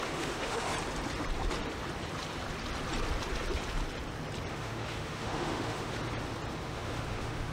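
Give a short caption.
Gentle sea water lapping and trickling, a soft steady wash with small splashes.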